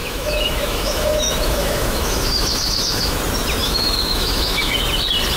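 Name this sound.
birds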